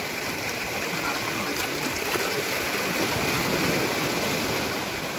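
Steady rush of shallow seawater sloshing against a speedboat's hull and around the legs of people wading as they push it off the beach.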